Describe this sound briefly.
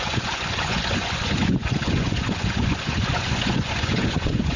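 Small mountain stream splashing down a little rock fall.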